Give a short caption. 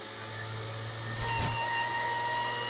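2016 Audi S4's supercharged 3.0-litre V6 with an aftermarket intake, heard from under the engine: a low steady engine hum.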